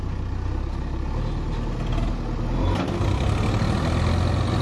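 Diesel engines of a Swaraj 855 tractor and a JCB backhoe loader running hard as the tractor pushes against the backhoe's front bucket. The low engine note shifts and grows louder about three seconds in, with a short click at that point.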